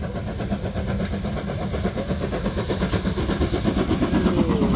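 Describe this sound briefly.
BR Standard Class 2MT steam locomotive 78018 working a train.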